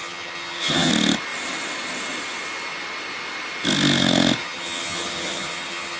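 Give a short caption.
A corgi snoring in its sleep.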